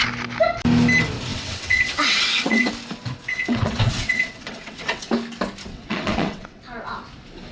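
A microwave oven hums steadily as it runs and stops about half a second in. It then beeps five times, a little under a second apart, signalling the end of its heating cycle.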